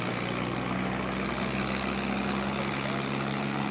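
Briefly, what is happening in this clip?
Two diesel tractors chained back to back in a tug-of-war, both engines running hard under heavy load with a steady low drone.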